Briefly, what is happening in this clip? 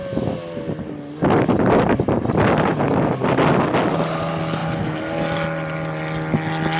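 Fiat 147 rally car's engine revving hard on a gravel stage.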